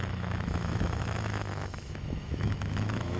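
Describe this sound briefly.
Motorcycle engine running at a steady pitch while rolling slowly.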